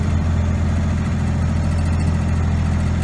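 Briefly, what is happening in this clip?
Boat engine running steadily with an even low hum.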